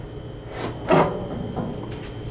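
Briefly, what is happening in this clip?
Heavily loaded Tripp Lite 12U metal wall-mount rack enclosure being swung open on its hinges: several clunks and knocks with some rubbing.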